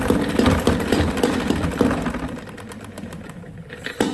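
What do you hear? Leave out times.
Spin mop whirling in its bucket's spinner basket.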